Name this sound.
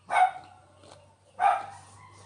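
dog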